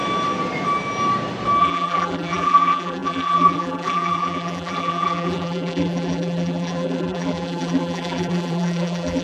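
A high tone holding one steady pitch, broken by short gaps about every second, sounds for about six seconds and then stops, over a constant background of street noise.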